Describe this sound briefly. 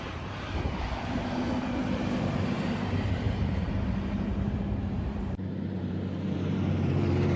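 Heavy semi-trailer trucks driving past one after another, each a deep steady diesel engine drone over tyre and road noise. The sound changes abruptly several times as one pass gives way to the next.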